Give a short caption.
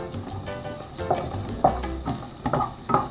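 Chopped onion frying in hot oil in a pan: a steady high sizzle.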